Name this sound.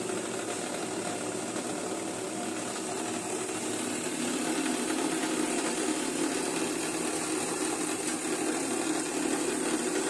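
grinder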